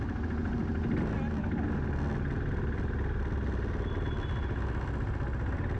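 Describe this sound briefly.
KTM motorcycle being ridden, its engine running under way.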